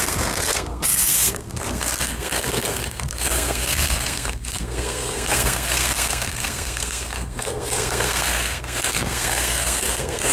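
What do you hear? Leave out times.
Parchment paper crinkling and rustling as a household iron is slid back and forth over it on a quilt top, with a hand smoothing the sheet. The rustle comes and goes with each stroke, over a faint low steady hum.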